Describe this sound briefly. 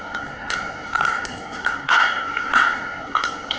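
A person biting and chewing a thin, crisp round cracker.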